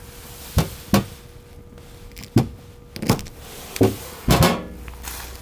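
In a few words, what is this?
ferro rod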